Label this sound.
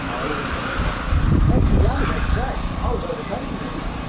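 RC car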